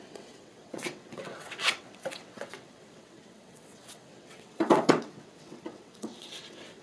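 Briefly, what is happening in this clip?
Paper and craft pieces being handled on a work table.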